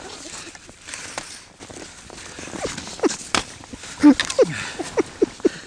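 Snow crunching and clothing rustling as a skier struggles in deep powder. About halfway through, a man laughs in short bursts, loudest near the end, with a couple of sharp knocks.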